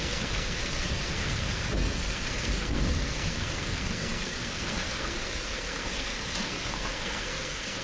Berlin Bürknerstr., backyard window - Hinterhof / backyard ambience, summer rain
18:40 Berlin Bürknerstr., backyard window - Hinterhof / backyard ambience
Berlin, Germany, August 2022